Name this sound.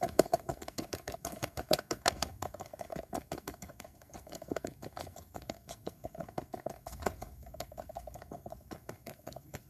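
tapping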